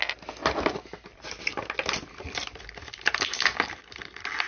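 Clear plastic blister tray of a toy package crinkling and crackling as it is handled and lifted, a dense run of small crackles and clicks.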